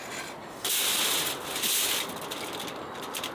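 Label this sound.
aluminium foil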